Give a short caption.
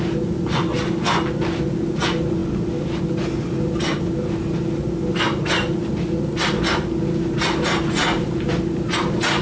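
A woman shadowboxing.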